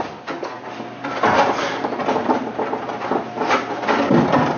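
Small taps, knocks and rubbing from pieces of a handmade scale model being handled and fitted together on a work table, in short irregular bursts.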